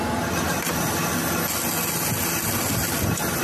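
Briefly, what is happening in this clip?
Lathe running steadily, turning a cracked alloy wheel rim while the rim is arc-welded.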